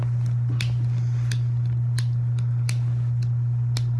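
A series of sharp, short clicks, about one every 0.7 seconds, over a steady low electrical hum.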